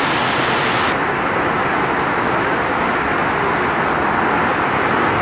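Steady rushing noise with a faint low hum on a police radio audio feed between transmissions; the highest hiss drops away about half a second in.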